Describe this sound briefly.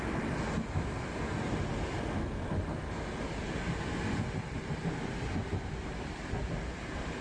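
Interior of a Moscow Metro 81-765.2 "Moskva" metro car running between stations: a steady rumble of wheels on the rails with occasional clicks over the track.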